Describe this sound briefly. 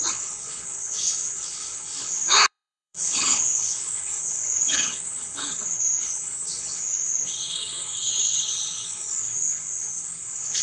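Steady high-pitched drone of forest insects, with scattered light clicks and rustles.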